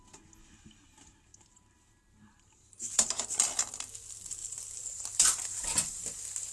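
Razor clams sizzling in a hot frying pan, starting about three seconds in, with their shells clicking and clattering against the pan over a steady hiss.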